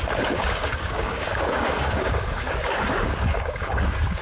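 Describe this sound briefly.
Shallow muddy floodwater splashing, sloshing and dripping as a person wades through it and works his hands in it to haul up a hooked fish.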